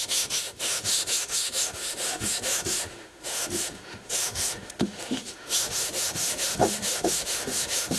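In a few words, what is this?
sanding block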